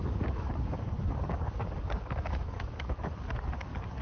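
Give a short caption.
Wind buffeting the microphone over the low rumble of a car travelling at highway speed, with many short clicks scattered through it.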